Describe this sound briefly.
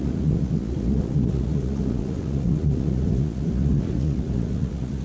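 Thunder rolling over steady rain. The rumble eases briefly.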